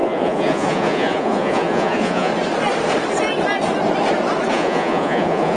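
Vintage R1/R9-series IND subway train running through a tunnel, heard from inside the car at the front window: a loud, steady rumble of wheels on rails and car noise with no let-up.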